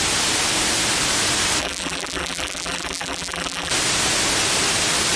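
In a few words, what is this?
race cars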